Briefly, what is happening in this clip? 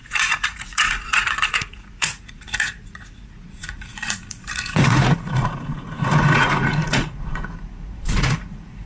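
Hard plastic Lego Duplo pieces clicking, knocking and rattling as they are handled and pressed together, in stretches of quick clicks with a few sharper clacks.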